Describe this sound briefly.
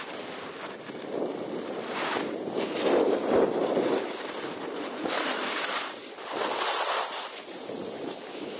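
Wind rushing over an action camera's microphone together with a snowboard's edge scraping and hissing over packed snow during a downhill run. The noise swells and eases in waves as the rider turns and gathers speed.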